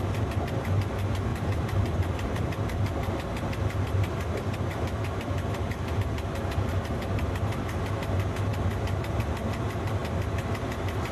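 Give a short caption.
Steady running noise in the cab of an FS E.656 electric locomotive moving slowly: a low hum and rumble.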